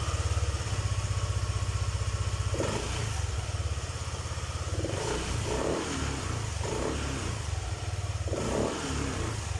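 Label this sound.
scooter engine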